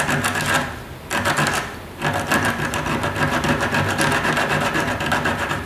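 Coarse sandpaper rubbed quickly back and forth by hand on a metal radiator's core and tank seam, in three spells of rapid scratching strokes, the last one about three and a half seconds long. The metal is being scuffed clean around a pinhole leak so that solder will stick.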